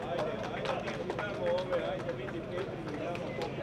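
A crowd of men talking and calling over one another at close quarters, several voices at once, with scattered sharp clicks through the din.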